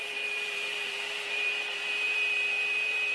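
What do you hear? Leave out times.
Air-driven spray gun hissing steadily as it sprays finish onto a wooden ladder, with a steady high whine and a lower hum running through the hiss.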